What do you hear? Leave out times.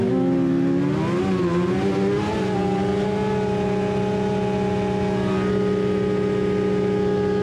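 Can-Am Maverick X3 XRS side-by-side's turbocharged three-cylinder engine during a tyre burnout.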